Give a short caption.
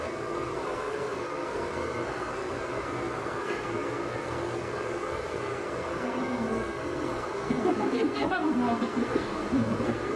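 Electric hair clippers with a guard attachment running with a steady buzz.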